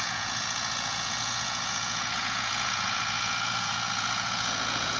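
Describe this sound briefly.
Rakovica 76 DV tractor's diesel engine running steadily while pulling a manure spreader that is throwing out manure, with a steady mechanical whine over the engine drone. It grows gradually louder.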